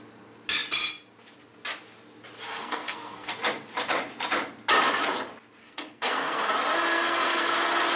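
Metal clanks and knocks as a workpiece is clamped in a lathe's three-jaw chuck with the chuck key. About six seconds in, the lathe is switched on and runs with a steady hum.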